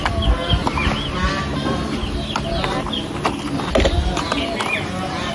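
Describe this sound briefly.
Chickens clucking and small birds calling in the background. About four sharp clicks of hard plastic toy parts are handled and fitted together.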